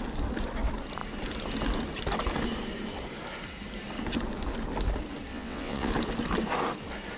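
Mountain bike running fast down a dirt trail: wind rushing over the microphone and the tyres rumbling over the ground, with scattered clicks and rattles from the bike.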